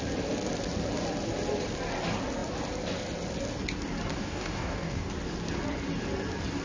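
Meat sizzling steadily on a tabletop barbecue hotplate, with a light click about three and a half seconds in.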